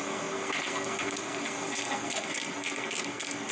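Metal clinks of bolts being set into the keyhole slots of a steel manifold adapter plate, then from about two seconds in a quick run of sharp clicks, about five a second, as a wrench turns the bolts. A steady shop hum lies underneath.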